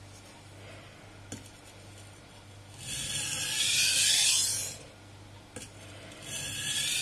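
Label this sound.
knife sharpening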